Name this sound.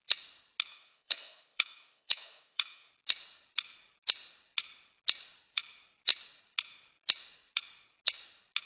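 clock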